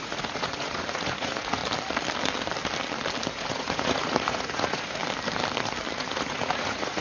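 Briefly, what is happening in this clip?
Steady rain falling, a dense patter of drops with no let-up.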